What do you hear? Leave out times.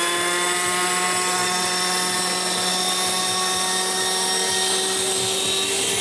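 Big gas-engined RC helicopter, an AirStar Mongoose, running.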